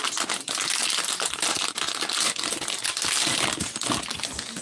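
Plastic wrapper of a trading-card pack crinkling and tearing as it is ripped open by hand, a dense irregular crackle that dies down near the end.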